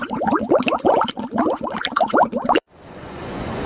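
Bubbling water: a quick, dense string of plops, each rising in pitch, that cuts off suddenly about three seconds in. A hiss of surf then swells up in its place.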